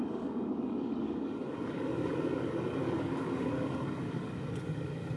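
Gas burner of a beer-keg foundry furnace running with a steady roar, freshly lit to melt a crucible of sterling silver.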